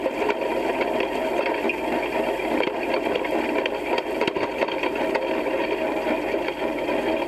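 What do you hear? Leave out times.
Hay rake working through cut hay, its turning reel and steel tines rattling and clattering steadily without a break.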